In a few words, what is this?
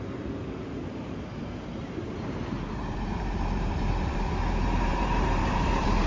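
garbage truck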